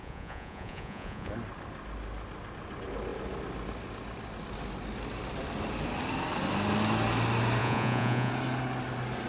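Renault Clio hatchback driving on a paved lot, its engine running with tyre noise. The sound grows louder over the last few seconds, with a steady engine hum strongest between about six and a half and eight and a half seconds in, then eases slightly.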